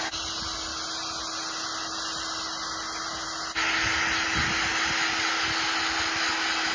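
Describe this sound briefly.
Handheld electric heat gun running steadily, its fan blowing with a constant hum as it heats the adhesive tape of a spoiler extension lip so the lip bonds to the spoiler.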